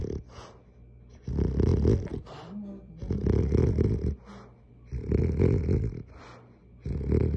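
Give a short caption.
French Bulldog snoring in its sleep.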